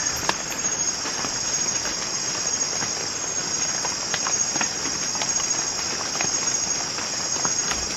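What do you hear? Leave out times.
Steady, high-pitched insect chorus of the rainforest, a continuous shrill trilling, with a few scattered sharp clicks and taps.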